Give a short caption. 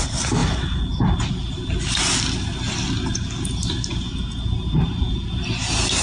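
Small, scattered metal ticks and scrapes as a slightly magnetic pick sets a valve keeper into the groove of a compressed valve stem on a Miata BP cylinder head. A steady low hum runs underneath.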